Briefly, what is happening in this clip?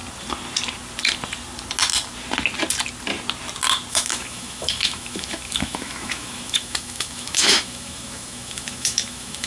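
Cooked snow crab legs and crawfish being cracked and peeled by hand, with chewing.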